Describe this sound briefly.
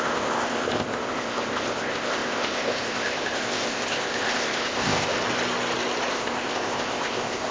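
Water rushing steadily across a road, like a shallow stream, with a steady low hum underneath.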